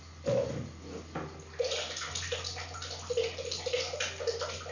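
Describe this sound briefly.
Small countertop electric blender running, its motor humming steadily as it churns a liquid smoothie.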